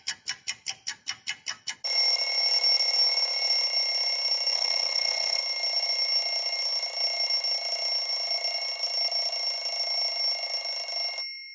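Quick, even ticking, about six ticks a second, then a bell ringing rapidly and continuously for about nine seconds, like an alarm clock going off. The ringing stops abruptly and the bell's tones ring on for a moment.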